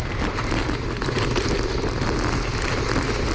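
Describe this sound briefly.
Wooden roller coaster train climbing its chain lift hill: the lift chain runs with a steady clanking rattle, with a constant stream of clicks over a heavy low rumble.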